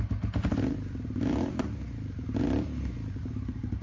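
Suzuki SV650 V-twin motorcycle engine running through an aftermarket exhaust, with a fast pulsing beat. It is revved briefly twice, about one and a half and two and a half seconds in.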